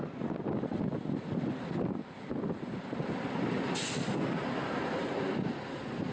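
Road and wind noise buffeting the microphone from a moving open car, with a bus passing close alongside; about four seconds in comes a short, sharp hiss of air from the bus's air brakes.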